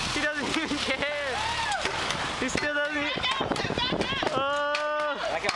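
Young people whooping and calling out with long drawn-out shouts, over the repeated knocks of a FlyBar pogo stick bouncing on pavement.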